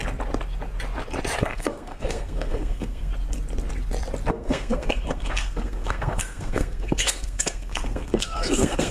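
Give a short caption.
Close-miked eating of braised soft-shell turtle: biting and chewing.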